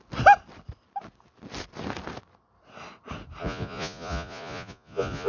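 A person laughing in breathy, wheezing bursts, with short squeaky high-pitched notes about half a second in and again near the end.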